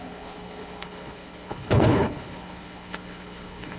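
A steady low electrical hum, with one loud dull thud about halfway through.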